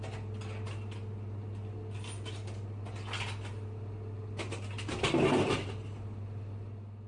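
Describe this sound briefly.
A steady low hum under scattered small knocks, clicks and scrapes.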